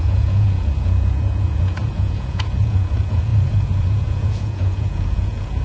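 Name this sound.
rumble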